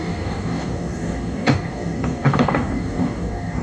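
Low room tone with a few faint clicks and knocks of hard plastic graded-card slabs being handled and set down on a wooden table. There is one click about halfway through and a short cluster just after.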